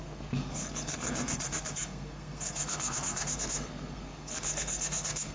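Sanding stick rubbed quickly back and forth on a small plastic model-kit part, about eight short scratchy strokes a second, in three runs with brief pauses between them. Two light ticks follow near the end.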